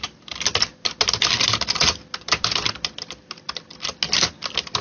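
Typing on a computer keyboard: quick, irregular keystrokes in short runs with brief pauses between.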